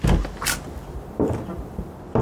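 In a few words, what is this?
door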